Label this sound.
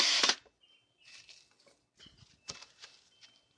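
hiss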